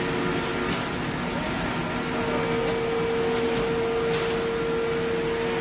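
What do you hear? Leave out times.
Steel-sheet equalizing machine running: its rolls and drives give a loud, steady mechanical hum with a steady whine, and scattered light clicks.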